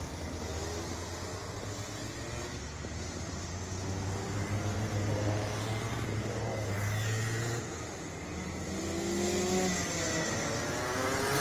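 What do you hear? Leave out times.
Two-stroke go-kart engine running on track, its pitch rising and falling with the revs.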